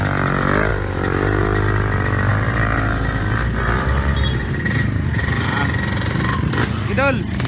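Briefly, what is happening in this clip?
Dirt bike engines running at low revs with people talking over them.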